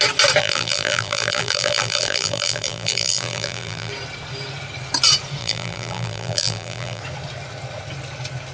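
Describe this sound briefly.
Metal ladle stirring onions frying in ghee in a pressure cooker.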